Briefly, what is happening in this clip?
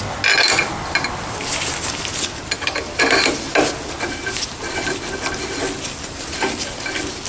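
Metal clinks and light scrapes of hand tools and steel parts being handled while a T-handle hex key turns a cap screw into a lathe cross slide. A handful of sharp clinks are spread through.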